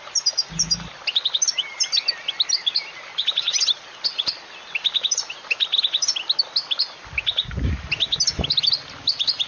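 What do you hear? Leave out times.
Goldfinch singing: a fast, unbroken stream of high twittering chirps and trills, with a few faint low thumps.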